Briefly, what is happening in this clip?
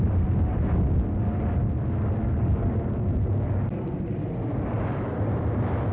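Twin-engine jet airliner passing low overhead.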